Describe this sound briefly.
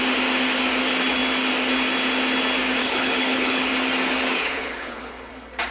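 Countertop blender blending bananas and frozen blueberries with cucumber juice.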